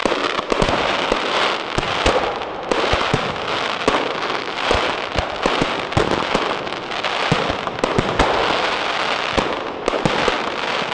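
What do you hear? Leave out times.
Large professional fireworks display.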